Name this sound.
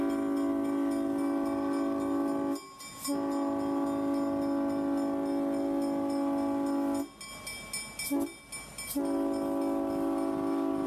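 train horn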